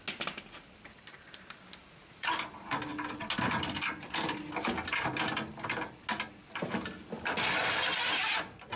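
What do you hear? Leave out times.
Handling noise from work inside a furnace cabinet.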